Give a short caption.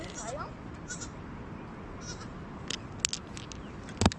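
Sheep bleating a few times.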